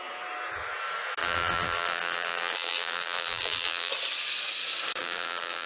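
Corvan K9 Pro cordless stick vacuum running in auto mode on a hard floor, a steady rush of air with a high whine, while it sucks up a small pile of oats, beans and glitter. It grows louder about one and a half seconds in, as auto mode raises the suction power to the amount of debris.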